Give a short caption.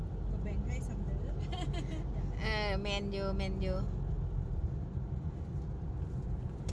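Steady low rumble of a car's road and engine noise heard from inside the cabin while driving, with voices talking briefly over it a few times.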